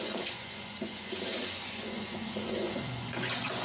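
Thick tomato sauce sloshing as a long wooden paddle stirs a large stockpot, with a few knocks of the paddle in the pot. A steady low hum runs underneath.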